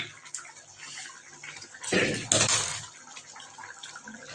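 Thin fish curry with potatoes simmering in a kadai on a gas burner, bubbling softly. A louder rush of noise comes about two seconds in and lasts about a second.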